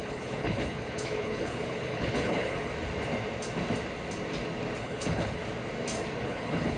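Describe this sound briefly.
Diesel railcar running along the line, heard from inside the cabin.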